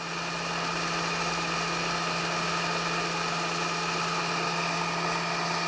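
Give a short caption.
Bridgeport milling machine's motorised table power feed running with a steady hum and whine.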